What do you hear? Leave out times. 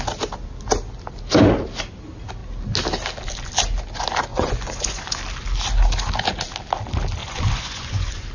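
Homemade slime being squished, pressed and stretched by hand: wet crackling and popping of trapped air, with a few sharp, louder pops.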